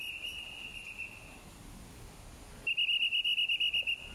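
Traffic marshal's whistle signalling traffic: one steady high blast of nearly two seconds, then, about a second later, a second blast with a fast trill lasting over a second. Low traffic rumble underneath.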